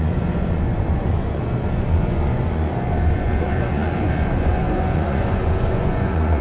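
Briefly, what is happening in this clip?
Steady low rumble of a boat's engine.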